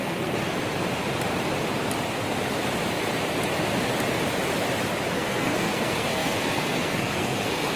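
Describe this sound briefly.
Fast, turbulent muddy river water rushing steadily.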